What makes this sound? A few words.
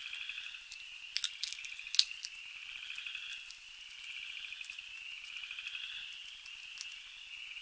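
night chorus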